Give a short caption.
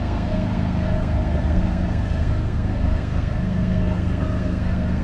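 A motor vehicle engine running steadily in street traffic, a low even hum.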